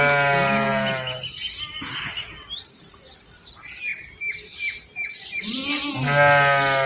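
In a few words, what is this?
water buffalo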